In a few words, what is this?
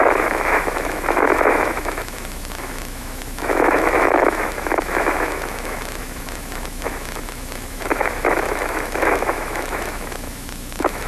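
radio static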